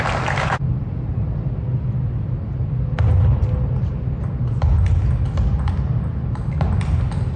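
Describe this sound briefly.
Table tennis rally.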